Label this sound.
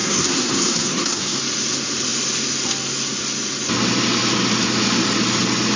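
frying food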